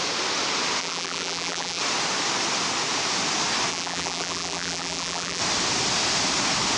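Floodwater spilling over the overflowing Repulse Dam, an arch gravity dam, and rushing on down the river: a loud, steady, even rush of water.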